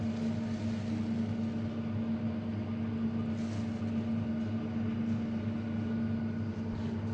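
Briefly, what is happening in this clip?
Hydraulic oil press machine running with a steady electric hum.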